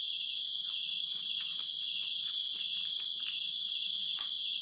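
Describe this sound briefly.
Night insects chirring steadily in a dense, high-pitched chorus with a fast pulse. Faint clicks and rustles of food being handled by hand come through underneath.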